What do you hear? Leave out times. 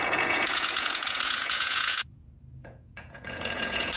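Glass marbles rolling down a wooden marble run, a dense stream of clicking and rattling as they knock against the wood and each other. It comes in two runs.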